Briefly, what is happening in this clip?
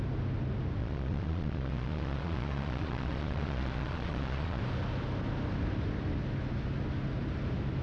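Vehicle travelling at highway speed: loud, steady wind and road noise over a low engine hum.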